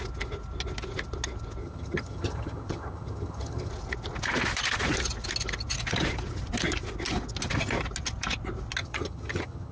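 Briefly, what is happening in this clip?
Metal parts clinking, knocking and rattling as a cast turbocharger and exhaust-manifold assembly with its oil and coolant lines is handled and turned over on a concrete floor.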